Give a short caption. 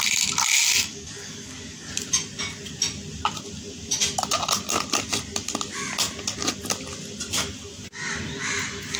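Small candy-coated chocolates pouring out of a plastic baby-bottle candy dispenser into a small bowl.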